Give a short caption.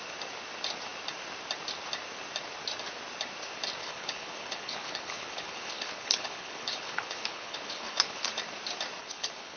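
Scissors cutting thin aluminium drinks-can sheet: faint, scattered snips and clicks, with a handful of sharper ones spread through, over near-silent room tone and a faint steady high-pitched whine.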